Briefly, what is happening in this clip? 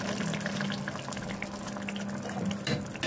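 Tomato stew simmering in a pot on a gas stove, bubbling and popping softly over a steady low hum.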